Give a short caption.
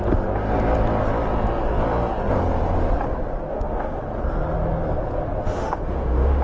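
Motorcycle engine running under load while climbing a rough dirt trail, mixed with tyre and wind noise; its pitch shifts a couple of times as the throttle changes.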